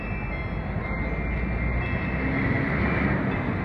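Chimes ringing from a clock tower show, heard as thin sustained high tones over steady background noise that swells slightly near the end.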